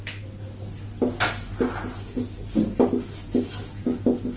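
Marker pen writing on a whiteboard: a run of short, quick strokes starting about a second in.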